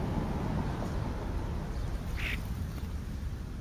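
A bird gives a single short call about two and a half seconds in, over a steady low outdoor rumble.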